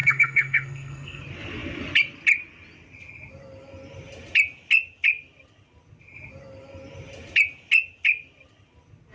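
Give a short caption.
Yellow-vented bulbul (trucukan) calling in its breeding condition, a female's call to draw males.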